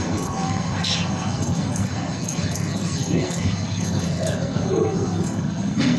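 Domestic pigeons feeding on grain on a concrete floor: faint scattered pecking taps and a couple of soft bird calls over a steady low background rumble.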